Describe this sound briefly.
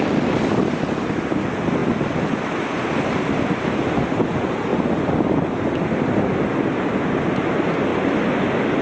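Sea surf breaking and washing up a sand beach, mixed with shallow river water running out over the sand into the sea: a continuous rushing wash.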